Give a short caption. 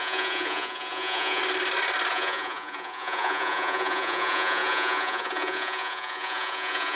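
Bowl gouge cutting a spinning, very dry elm bowl blank on a wood lathe: a steady scraping hiss of the tool taking off shavings, swelling and easing briefly with each pass. The lathe's faint steady hum runs underneath.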